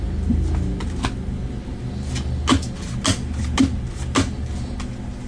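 Trading cards being handled and set down on a table: a few faint taps, then four sharper clicks about half a second apart around the middle.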